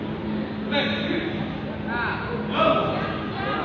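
Voices shouting and calling in a large hall, with several separate calls and the loudest one about three seconds in.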